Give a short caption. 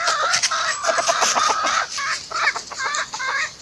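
Gauloise saumon doré chicken calling: two drawn-out calls.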